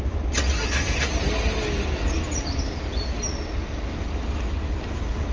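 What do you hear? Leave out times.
Outdoor road-vehicle noise over a steady low rumble.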